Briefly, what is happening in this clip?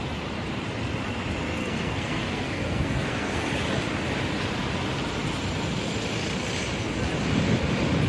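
Outdoor street noise.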